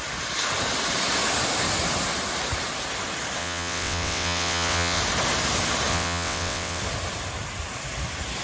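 Lake Michigan waves breaking and washing onto a shore of large boulders, a continuous surf wash that swells about halfway through. Wind buffets the microphone with a low rumble throughout.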